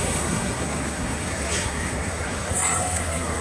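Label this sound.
garbage truck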